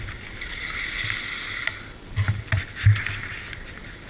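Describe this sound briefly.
Skis sliding over snow, a hiss that swells and fades with each turn, with a low rumble under it and a couple of sharp knocks.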